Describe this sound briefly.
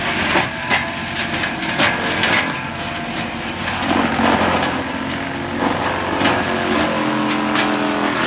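JCB 3TS-8T compact track loader's 74-horsepower diesel engine working hard as its FAE forestry mulcher head shreds brush: a steady drone of engine and spinning rotor, broken by many sharp cracks of wood hitting the teeth.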